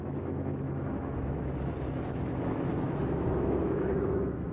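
Battle noise from a propeller fighter-bomber attack: a dense rumble of explosions and gunfire under the steady drone of the aircraft's engine, which grows louder about three seconds in.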